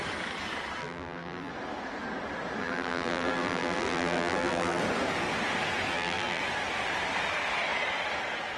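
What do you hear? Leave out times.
Passenger trains rolling through a station one after another, with wheel-on-rail rumble and clatter; the sound changes abruptly at each cut between trains. The first is a locomotive-hauled rake of coaches.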